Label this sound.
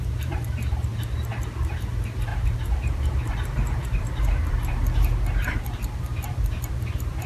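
pocket watch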